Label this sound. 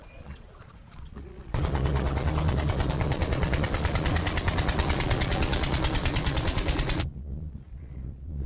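engine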